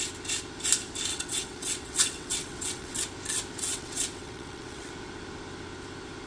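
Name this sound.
brush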